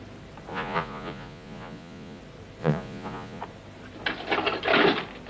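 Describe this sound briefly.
Handling noises at a wall of small metal safe-deposit lockers.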